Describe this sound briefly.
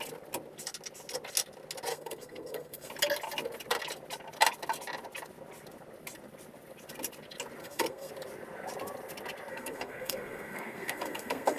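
Hand tools and small items clicking, tapping and clattering as they are handled on a plywood floor.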